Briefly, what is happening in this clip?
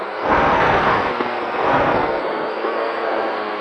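Onboard sound of a Durafly Tundra model plane in flight: its electric motor and propeller give a thin, high whine that rises and falls with throttle.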